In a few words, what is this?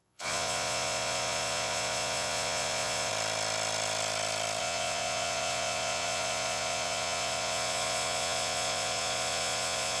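tire inflator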